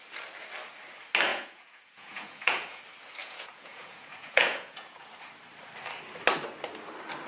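Ford Fiesta ST plastic engine cover being pulled up off its rubber mounting grommets: about five sharp plastic pops and knocks, roughly two seconds apart, with quieter handling rustle between them.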